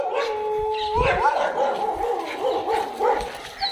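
A dog howling: one held note that slides upward about a second in, then shorter wavering howls and whines.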